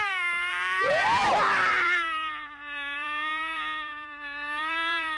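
A man's voice giving two loud, pitch-swooping cries, then holding one long drawn-out note with a slight waver for about four seconds, like a fading wail.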